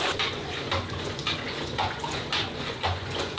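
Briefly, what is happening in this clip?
Small fuchka (pani puri) puris deep-frying in a wok of hot oil.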